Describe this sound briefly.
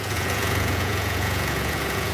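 Cordless drill driving a sheet-metal cutting attachment through a corrugated steel roofing panel: a loud, steady cutting clatter with a motor whine.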